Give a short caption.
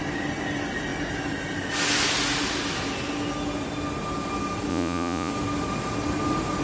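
GTT Minuetto train moving through an underground station, with a steady running rumble and motor whine.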